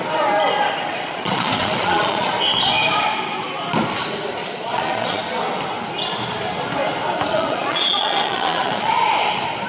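Volleyball thudding on a gym's hardwood floor a couple of times, with short high sneaker squeaks on the hardwood, all echoing in a large hall over players' background chatter.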